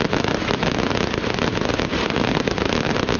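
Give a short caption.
Aerial fireworks display firing a dense barrage: many shells bursting in rapid succession, blending into a continuous rumble of bangs and crackle.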